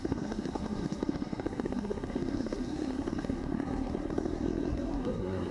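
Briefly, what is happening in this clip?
1975 Yamaha DT400B's single-cylinder two-stroke engine running under way.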